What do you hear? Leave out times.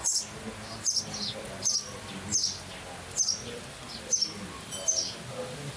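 A small bird chirping repeatedly.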